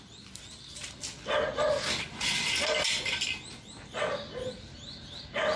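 A dog barking repeatedly, a few short barks starting about a second in.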